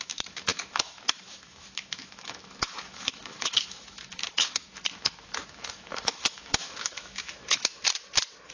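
Hard plastic pieces of a Dayan Mini Zhanchi 50 mm speedcube clicking and snapping as they are pressed back into the cube by hand: many sharp, irregular clicks.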